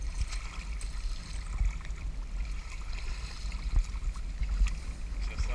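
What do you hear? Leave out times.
Shallow river water splashing and running around wading legs as a fish is handled in the water, over a steady low rumble of wind on the microphone.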